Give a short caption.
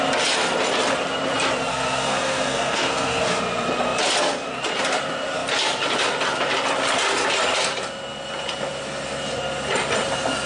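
Hitachi EX120 hydraulic excavator's diesel engine running steadily under load with a high whine, broken by several clusters of knocks and clanks as the bucket digs and dumps mud.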